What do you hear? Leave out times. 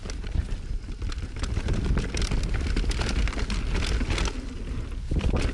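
Mountain bike riding over rough trail, with frequent sharp knocks and rattles from the tyres and bike over rocks and roots. Wind buffets the microphone throughout as a low rumble.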